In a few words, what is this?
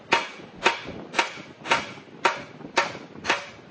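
hammer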